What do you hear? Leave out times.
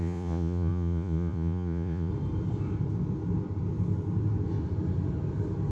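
A steady low hum of room noise.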